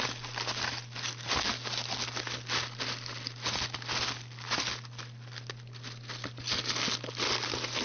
Sound effects > Natural elements and explosions
Dragging/digging at rocks and leaves
The sound of someone digging through undergrowth, rocks and leaves
digging, movement, dirt, rocks, leaves, drag, tearing